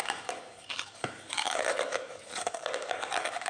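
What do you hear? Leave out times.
Close-miked biting and chewing of lump charcoal: crisp, sharp crunches in clusters, with some crinkling of the plastic bag it is taken from.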